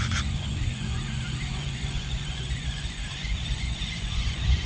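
Outdoor creek-side ambience: a steady insect hiss with a low, steady hum beneath it. A brief crackle sounds right at the start.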